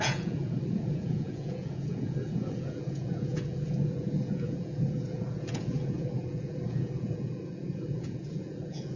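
Airliner cabin noise in flight: the steady low rumble of the jet engines and airflow, with a faint steady hum over it. A sharp click sounds just after the start, and a softer one near the middle.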